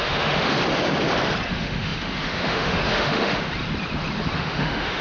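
Small waves washing onto the beach, swelling twice, with wind rumbling on the microphone.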